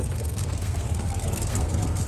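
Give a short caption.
Drag-racing car engine running loudly and steadily at the starting line, a deep continuous noise with no break.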